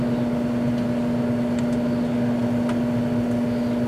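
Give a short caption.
Proctor-Silex microwave oven running with a steady electrical hum, while LED lights burn inside it.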